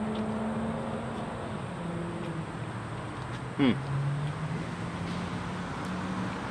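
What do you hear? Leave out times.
A man humming a long, low closed-mouth "mmm" of approval as he chews a mouthful of taco, the pitch stepping down a couple of times.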